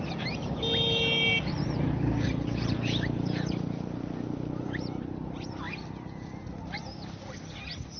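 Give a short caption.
A troop of long-tailed macaques giving repeated shrill chirps and squeals while squabbling over food. Road traffic rises and fades several times underneath.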